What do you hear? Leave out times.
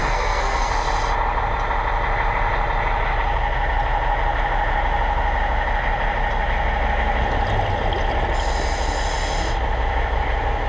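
Steady machine hum heard underwater, holding several steady tones with a low rumble beneath.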